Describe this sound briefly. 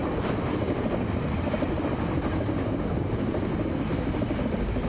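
Freight train wagons, box vans and container flat wagons, rolling past close by in a steady, loud rumble, with wheels clicking and clattering over the rail joints.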